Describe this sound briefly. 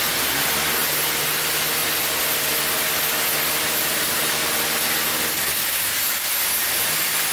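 FİMAKSAN Fi.120 tandem band saw line running, its blades cutting a log while roller conveyors carry the wood, as a loud steady hiss of machinery.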